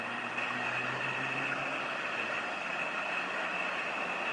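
Passing inland cargo ship's diesel engine drone, its low tones fading after about two seconds, over steady rushing noise and a thin high whine.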